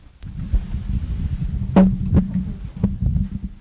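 Handling noise from a handheld microphone as its holder kneels down with it: a loud low rumbling and rubbing, with several knocks, the loudest about two seconds in.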